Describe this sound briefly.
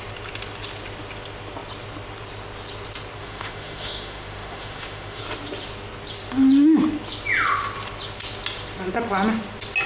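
Metal spoon and fork clinking and scraping against a plate while eating noodle soup.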